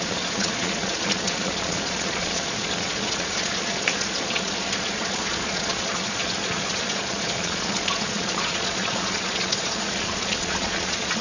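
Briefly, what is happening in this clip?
Kitchen tap running steadily into a bowl in a stainless steel sink while hands rinse pansit-pansitan greens in the water, with small splashes.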